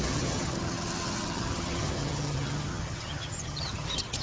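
A car engine running steadily, its note sliding lower a little past halfway through. Birds chirp briefly near the end.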